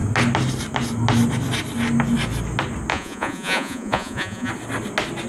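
Chalk writing on a chalkboard: an irregular run of sharp taps and short scratches as letters are formed.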